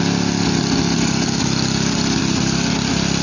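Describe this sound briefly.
Craftsman walk-behind gasoline lawn mower running steadily while mowing grass.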